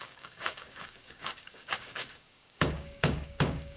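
Kitchen knife cutting off a zander's head on a wooden cutting board: a run of small crunching clicks as the blade works through scales and bone, then, in the last second, several heavy thumps as the blade is driven through the backbone into the board.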